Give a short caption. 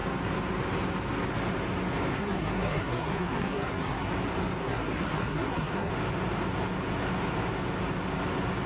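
Excavator diesel engine idling steadily, heard close up from the engine bay. It is kept running so its alternator charges the wet-cell battery.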